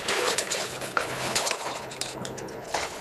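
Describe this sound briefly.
Quarters clinking and jangling in a coin pusher machine, a dense, steady run of many small metal clicks as coins drop onto the playfield and are pushed along.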